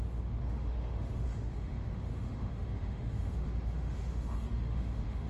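Steam locomotive running light, tender-first, approaching slowly with a steady low rumble.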